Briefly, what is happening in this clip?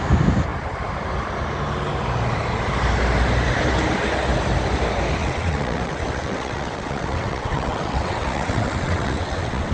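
Road traffic at a wet intersection.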